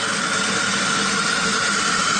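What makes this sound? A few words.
toilet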